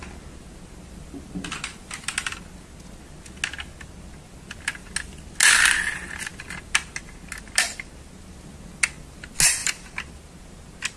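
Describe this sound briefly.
Die-cast metal model cars handled by hand over a wooden tabletop: scattered light clicks and knocks of the metal bodies, parts and wheels.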